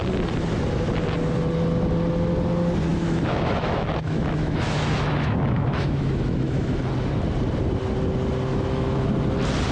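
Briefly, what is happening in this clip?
Kawasaki Ninja ZX-10R inline-four engine running under way, its pitch climbing with the revs and stepping down sharply at gear changes several times. Wind rushes over the microphone throughout, with a few brief louder gusts.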